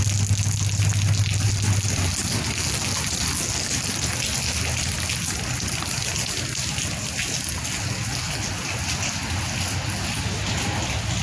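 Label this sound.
snowfall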